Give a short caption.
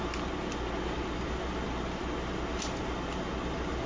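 Steady fan-like hum of room noise, with a few faint, light clicks as the Apple IIe keyboard assembly and its replacement key switch are handled.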